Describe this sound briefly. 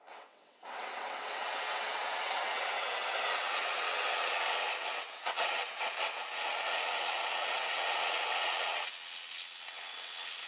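Oxy-fuel cutting torch hissing on its flame.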